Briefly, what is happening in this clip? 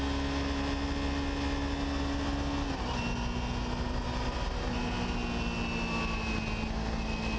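Kawasaki Ninja 300's parallel-twin engine running at a steady road speed under a heavy low wind rush.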